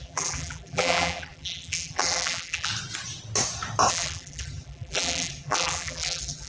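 Hands mixing raw fish pieces with spice marinade in a stainless steel bowl: a string of short, irregular handling sounds, about one or two a second, as fingers and fish move against the steel.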